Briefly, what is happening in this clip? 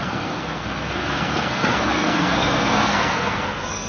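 Mack LR garbage truck driving slowly past, its diesel engine running.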